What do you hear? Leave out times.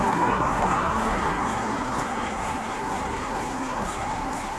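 Steady rolling and wind noise of a bicycle ride on a clip-on lavalier mic.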